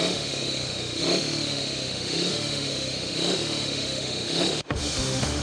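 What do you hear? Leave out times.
Speedway motorcycle's single-cylinder engine ticking over.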